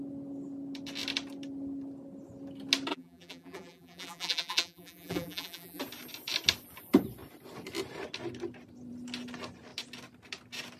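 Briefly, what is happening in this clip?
Scattered knocks, taps and scrapes of lumber being handled and fitted on a wooden rafter frame, over a steady low hum.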